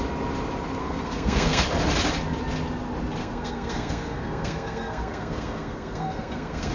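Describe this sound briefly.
Transbus Trident double-decker bus heard from inside on the upper deck: a steady rumble from the engine and running gear, its pitch rising and falling as the bus changes speed. Rattles and knocks from the body and fittings run through it.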